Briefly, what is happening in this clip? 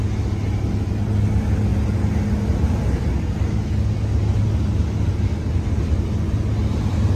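Truck engine running in a steady low drone, with road and wind noise heard inside the cab while cruising on a highway.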